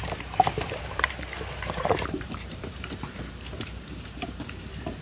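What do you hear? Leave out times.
A round stone pestle worked by hand in a stone grinding mortar, mashing cooked rice into a thick batter: continuous wet squelching and scraping, full of small sticky clicks.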